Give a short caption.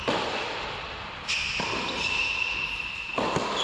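Tennis rally on an indoor court: repeated sharp racket strikes and ball bounces, ringing in a large hall, over a steady low rumble. Short high-pitched tones sound now and then between the hits.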